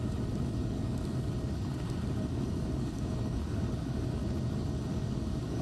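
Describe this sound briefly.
Helicopter in flight heard from inside the cabin: a steady, loud drone of rotor and turbine engine with a thin steady whine on top.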